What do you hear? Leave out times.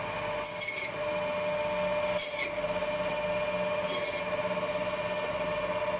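Meat band saw running with a steady whine and hum, its blade rasping through bone-in goat meat as pieces are pushed through it.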